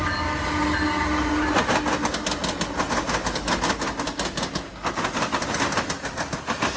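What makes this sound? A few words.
freight train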